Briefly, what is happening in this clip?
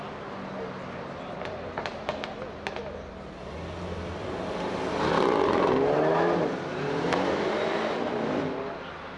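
Cars revving and accelerating away one after another, their engine notes climbing and falling in pitch, with crowd voices behind.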